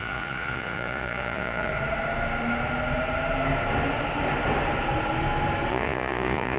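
Tobu 50050 series electric train running and gathering speed: the VVVF inverter and traction motor whine climbs steadily in pitch over the rumble of wheels on rail. About six seconds in, a louder rush of noise comes in.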